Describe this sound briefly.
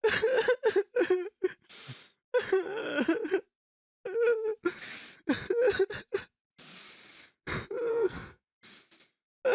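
A person crying and sobbing: broken, pitch-bending cries between sharp gasping breaths, with short silences in between.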